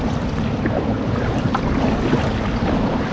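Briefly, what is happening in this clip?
Wind buffeting the microphone over water splashing and rushing along a moving kayak's hull, a steady noise with small scattered splashes.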